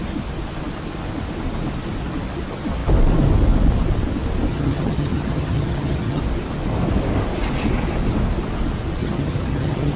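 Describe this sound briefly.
Steady rain with rolling thunder.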